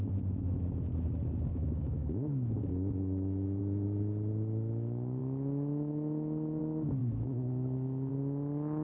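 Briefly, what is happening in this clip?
2013 Kawasaki Ninja ZX-14R's inline-four engine through Yoshimura aftermarket mufflers while riding: revs rise steadily again and again, each pull ending in a sudden drop in pitch, with slower falls in pitch as it slows between curves.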